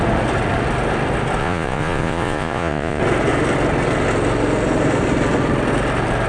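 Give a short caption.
Go-kart's small engine running steadily and loudly as the kart drives around the track.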